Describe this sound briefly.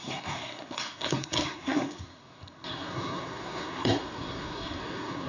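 Kitchen knife cutting up a raw chicken on a wooden cutting board.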